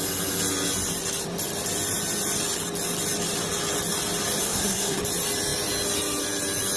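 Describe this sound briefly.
Electric arc welding: a steady sizzling hiss with a few brief crackles and a faint steady hum, starting abruptly as the arc strikes.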